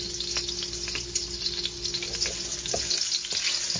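Garlic-confit oil sizzling and crackling in a hot wok, with many small pops. Near the end a utensil stirs through the oil.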